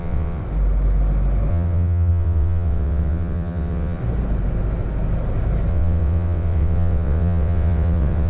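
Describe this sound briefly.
Inside the cab of a 2019 Hino 155 box truck on the road.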